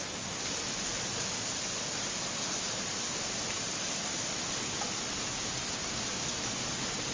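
Hailstorm: hail and rain pelting down without let-up, an even, dense hiss of countless small impacts.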